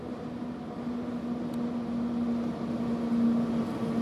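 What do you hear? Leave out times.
Two class 753.6 diesel locomotives hauling a freight train, their engines giving a steady drone that grows steadily louder as they approach.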